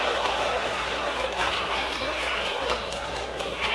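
Congregation voices calling out faint, scattered responses during a pause in the sermon, heard low in a large hall.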